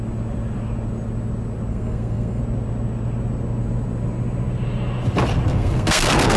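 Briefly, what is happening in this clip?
Dashcam recording from inside a car: steady engine and road noise.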